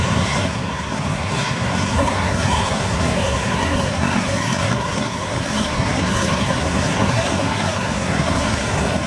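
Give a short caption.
Case Comfort King tractor engine running steadily under load as the tractor drags a weight-transfer pulling sled, its note holding fairly even throughout.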